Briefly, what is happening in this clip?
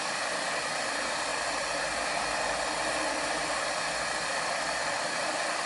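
Steady faint hiss with no distinct events: background noise of the recording or room.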